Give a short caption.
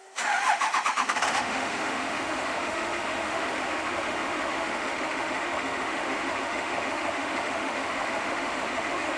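Cummins 12-valve diesel in a 1989 Chevy pickup, started warm.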